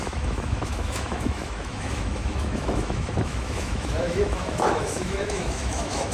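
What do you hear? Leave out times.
Steady low rumbling background noise.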